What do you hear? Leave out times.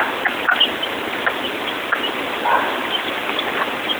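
Silver Sebright hen clucking.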